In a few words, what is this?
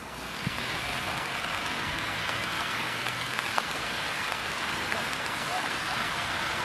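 rain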